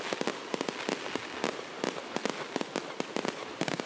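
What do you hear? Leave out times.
Aerial fireworks show.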